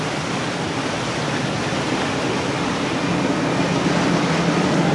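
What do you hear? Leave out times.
Powerboats running fast through the inlet: a loud, steady rush of wake and spray.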